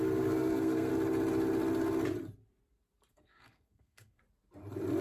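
Elna Lotus SP electric sewing machine running steadily as it stitches, stopping about two seconds in. After a short pause with a few light clicks, it starts up again, its pitch rising as it gets up to speed.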